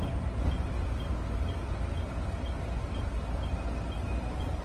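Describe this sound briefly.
Electric commuter train running, heard from inside the driver's cab.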